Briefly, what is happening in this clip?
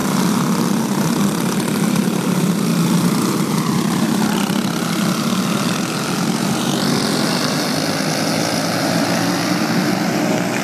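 A pack of racing karts with stock Briggs & Stratton Animal single-cylinder four-stroke engines running hard together, loud and steady, with engines rising in pitch at times as karts accelerate.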